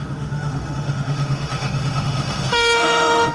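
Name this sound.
diesel train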